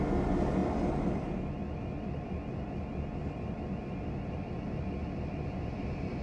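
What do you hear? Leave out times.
Diesel locomotives of the S, T and B classes, all with EMD two-stroke engines, hauling a grain train past: engine note and wheels on rail.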